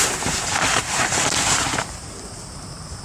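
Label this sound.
plastic cover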